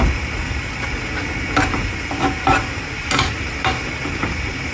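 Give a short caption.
Metal spoon stirring shrimp and mussels in a frying pan, knocking and scraping against the pan in irregular clinks, over a faint steady sizzle of the simmering butter sauce.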